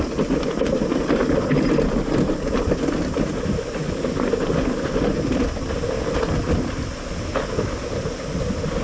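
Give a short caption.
Motorcycle running along a rough dirt track, its steady engine noise mixed with frequent rattles and knocks from the bumpy ground.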